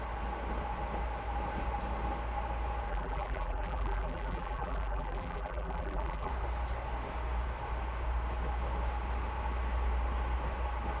Ingemundebo, Emmaboda, Sverige - Train interieur with open window.
Train interieur with open window. Zoom H6. Øivind Weingaarde.